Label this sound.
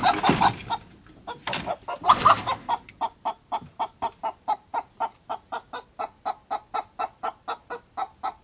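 chicken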